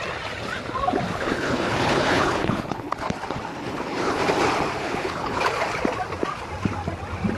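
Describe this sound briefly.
Sea waves surging and splashing over rocks at a sea cave's mouth.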